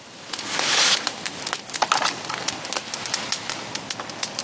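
Wood campfire crackling, with frequent sharp irregular pops, and a brief soft rustle about a second in.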